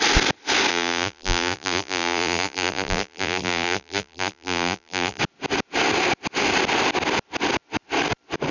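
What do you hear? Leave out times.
Four-engine Airbus A340 jet landing.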